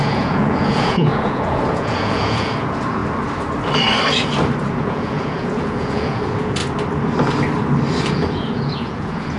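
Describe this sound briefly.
A hand tool and fingers scraping and tearing through a beech bonsai's root ball, soil and roots crackling as they are pulled free, with a few sharper knocks.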